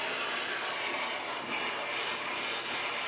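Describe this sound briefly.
Handheld butane cooking blowtorch hissing steadily as its flame caramelises the skin of a duck galantine.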